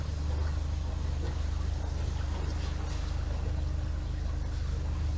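Kent 28 Launch motorboat's engine idling: a steady low rumble, with a faint steady hum from about half a second in until near the end and a few light knocks.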